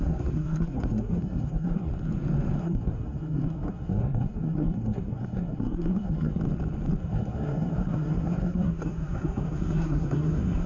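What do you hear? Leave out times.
Mountain bike rolling along a dirt singletrack: steady tyre rumble and rattle with wind on the camera microphone, and a few light knocks from bumps in the trail.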